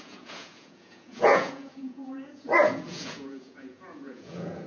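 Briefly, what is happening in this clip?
Weimaraner barking.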